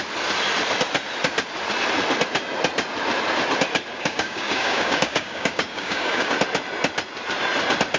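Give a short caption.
ChS7 electric locomotive and its passenger train passing at speed close by: a steady rush of the carriages with a rapid clickety-clack of wheels over rail joints.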